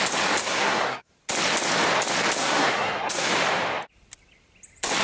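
Rapid semi-automatic fire from a 5.56 AR-15 rifle fitted with a TriDelta muzzle brake: strings of sharp shots about three a second, each ringing out with echo. The firing breaks off briefly about a second in and again for a second near the end.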